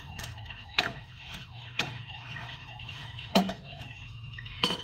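Metal ladle knocking and clinking against a steel pot as it presses a heap of raw mustard greens down into the soup. There are about five sharp clinks at uneven intervals, with the leaves rustling under the ladle and a steady low hum beneath.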